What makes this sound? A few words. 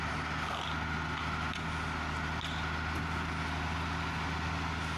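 fire truck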